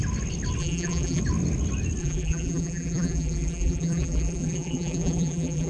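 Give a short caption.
Spinning reel being cranked to retrieve a casting lure, with rows of short rapid ticks, over a low rumble and a steady high-pitched whine.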